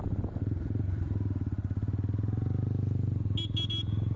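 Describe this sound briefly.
Motorcycle engine running on the move.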